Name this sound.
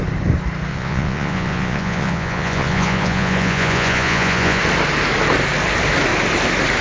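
rushing water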